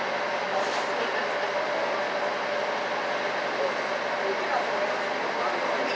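Small harbor tour boat's motor running steadily while cruising, a constant drone with a faint steady hum under an even rushing noise of water and wind.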